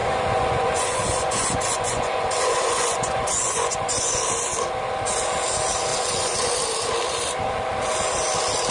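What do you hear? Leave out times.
Wood lathe running with a steady hum while a new, not yet sharpened turning chisel made from a coil spring scrapes the spinning wooden spindle, a rough rasping scrape that comes and goes in uneven strokes.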